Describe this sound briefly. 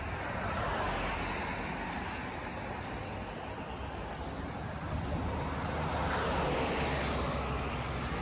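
Road traffic passing on a highway bridge.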